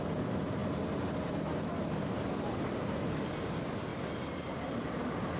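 DD51 diesel locomotive rolling slowly along a station track as it eases up to couple onto the sleeper train's coaches, with a steady running rumble. Its wheels start squealing with a thin high tone about two and a half seconds in.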